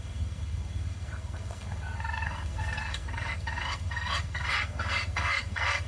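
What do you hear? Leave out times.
Wild junglefowl cackling: a run of short clucks that start faintly, speed up and grow louder, ending in two long drawn-out calls.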